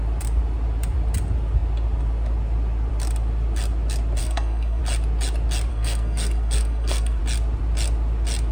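Ratchet wrench clicking as the bolts of a cam bearing installer plate are snugged against a Shovelhead crankcase. A few scattered clicks come first, then a quicker, even run of about two to three clicks a second from about two and a half seconds in.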